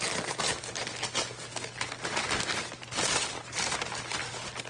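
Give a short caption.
Packing paper crumpled and rustled by hand in irregular crackles as a box of plants is unpacked, over a faint steady low hum.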